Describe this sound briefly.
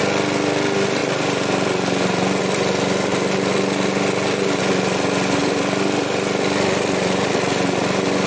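Lawn mower's small engine running steadily.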